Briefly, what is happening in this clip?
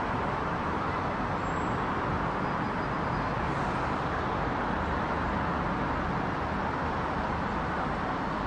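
Steady, distant jet roar from a Boeing 777-200ER's twin turbofan engines passing overhead.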